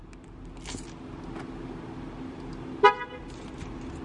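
A car horn gives one short toot about three seconds in, over a low steady hum from the Kia Stinger.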